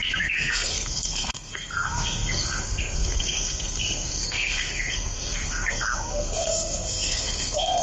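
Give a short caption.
Birds chirping and calling in clusters of short notes, over a steady high-pitched insect trill.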